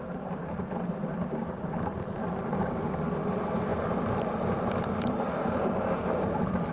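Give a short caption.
1996 Suzuki Carry mini truck running under load as its steel plow blade pushes and crushes snow, a steady mix of engine and churning snow.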